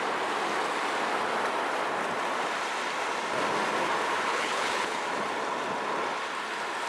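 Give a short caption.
Steady rushing outdoor ambience of wind and river water at the shoreline.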